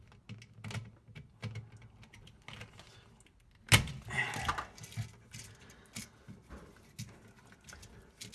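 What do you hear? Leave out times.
Scattered small clicks and metallic rattles from a screwdriver turning a GFCI receptacle's ground terminal screw, and from the receptacle and its wires being handled.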